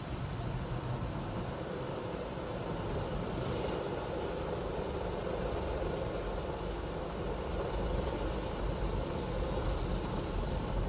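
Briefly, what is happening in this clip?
Automatic rollover car wash gantry working over the car, heard from inside the cabin: a steady rush of spraying water and machinery with a low rumble.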